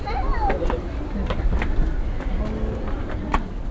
nikkō, tōshō-gu shrine, path of the 200 steps
on the path of the 200 steps a stairway leading to the grave monument of Tokugawa leyasu the founder of the Tokugawa dynasty. while walking up a boy slips of the steps and fells down, other kids laugh out loud, then the walk up the stone steps continous.
international city scapes and topographic field recordings